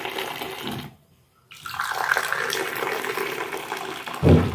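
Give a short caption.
Moroccan green tea poured in a stream from a teapot into glass tea glasses, frothing as it fills them.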